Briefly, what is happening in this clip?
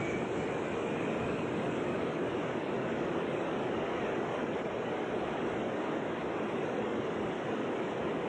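KC-135 jet engines heard from inside the cabin during takeoff and climb-out: a steady loud roar.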